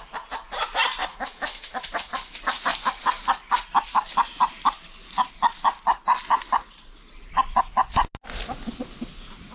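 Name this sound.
chicken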